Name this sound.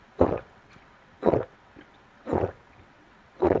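gulping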